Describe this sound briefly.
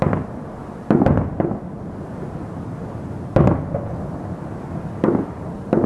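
Distant aerial fireworks shells bursting.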